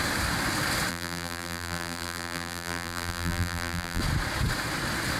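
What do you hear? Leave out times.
Hail and rain falling steadily on tiled roofs and awnings during a small hailstorm.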